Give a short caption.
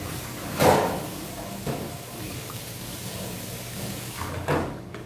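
Cabbage leaves being handled and dropped into a steel pot of simmering soup on a gas stove, over a steady hiss.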